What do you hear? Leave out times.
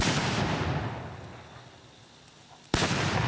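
Ceremonial salute shots fired from the ground.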